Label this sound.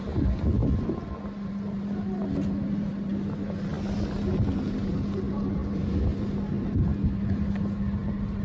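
hum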